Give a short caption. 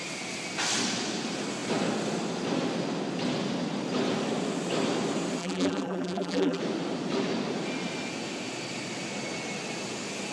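Bulk feed delivery truck running with its discharge machinery working: a steady mechanical drone.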